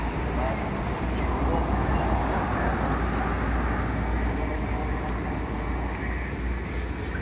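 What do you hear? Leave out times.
Birds calling in the background over a low rumble.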